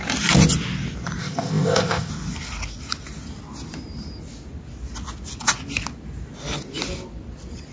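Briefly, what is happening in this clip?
Handling noise of packaged moped spare parts: packaging and a cardboard bearing box being picked up and moved by hand, giving scattered crinkles and a few sharp clicks.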